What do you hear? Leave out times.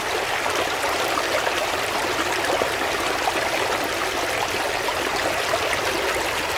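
Small brook running over rocks in little cascades: a steady rushing and splashing of water, mostly a high hiss with little low rumble, unchanging throughout.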